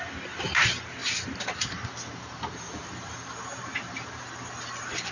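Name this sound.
pot lid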